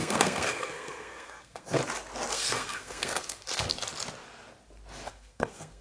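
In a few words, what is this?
packing material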